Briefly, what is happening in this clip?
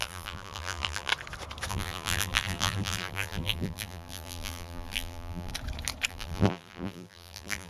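European badger eating at close range: a steady stream of quick, sharp crunching and chewing as it bites through the food.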